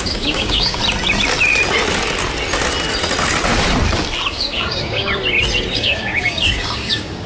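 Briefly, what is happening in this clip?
Forest birds chirping and calling, many short rising and falling calls overlapping.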